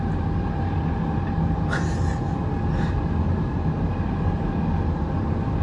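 Steady road and engine noise from a car driving in traffic, with two brief faint hisses about one and a half and two and a half seconds in.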